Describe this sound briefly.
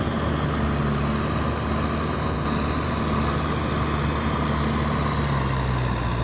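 Kubota M6040SU tractor's four-cylinder diesel engine running under load while pulling a rotary tiller through deep mud.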